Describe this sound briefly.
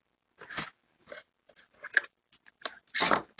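2015 Panini Contenders baseball cards being handled and flipped by hand.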